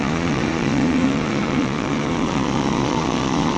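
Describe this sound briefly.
Engines of concrete-pouring machinery running steadily, without a break, as concrete is placed on a slab: a loud, even engine drone.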